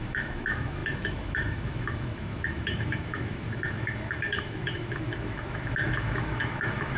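Brewed coffee dripping from a paper-filter pour-over dripper into a glass server: faint, irregular plinks, about two or three a second.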